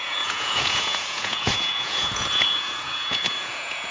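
Small battery-powered air pump running at a sleeping mat's valve, a steady high whine over a rush of air as it inflates the mat. It switches on right at the start, with a few light clicks of handling.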